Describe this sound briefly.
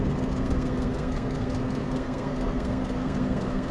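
Enclosed Bambu Lab 3D printer running a print: its stepper motors whir in shifting steady tones over a constant fan hum, with fine rapid ticking from the print head's quick moves.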